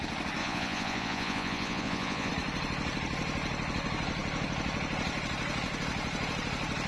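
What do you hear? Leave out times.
Stationary diesel engine running steadily, driving a belt-driven circular saw blade that spins with no log yet in the cut.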